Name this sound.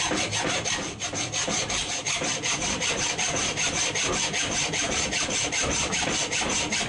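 hacksaw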